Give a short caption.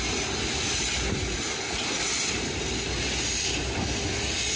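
Talyllyn Railway No. 7 'Tom Rolt', a narrow-gauge steam tank locomotive, pulling away with its train.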